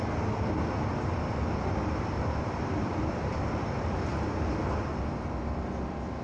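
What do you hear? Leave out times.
Interior running noise of an MTR M-Train (Metro-Cammell electric multiple unit): a steady rumble of wheels and motors under the car.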